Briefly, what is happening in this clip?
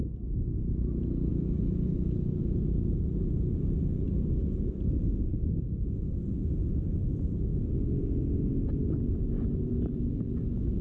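Wind buffeting the microphone of a camera riding on a moving bicycle, a loud, steady low rumble, with a faint hum rising through it a couple of times and a few light clicks later on.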